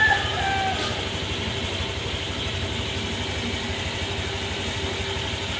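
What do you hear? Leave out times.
A steady low hum.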